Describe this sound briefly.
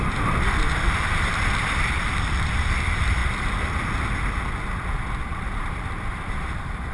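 Steady rush of airflow over a handheld camera during a tandem paraglider flight: even wind noise with a low rumble.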